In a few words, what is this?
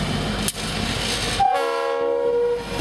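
diesel locomotive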